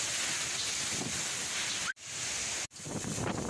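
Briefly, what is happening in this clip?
Heavy rain pouring down in a storm with gusty wind, the gusts buffeting the microphone in low rumbling surges.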